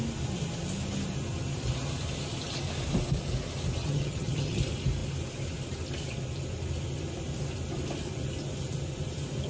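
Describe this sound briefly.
Kitchen faucet running steadily into a stainless steel sink as raw steak is rinsed under the stream by hand.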